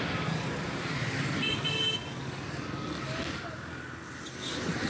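Motorcycle engine running with road and traffic noise while riding in busy traffic. A vehicle horn gives a short beep about one and a half seconds in.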